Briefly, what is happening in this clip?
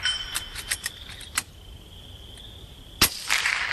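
FX Impact M3 PCP air rifle firing Patriot Javelin slugs pushed to around the speed of sound.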